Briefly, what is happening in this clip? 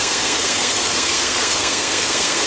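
Waterfall splashing down a rock face: a steady, even hiss of falling water.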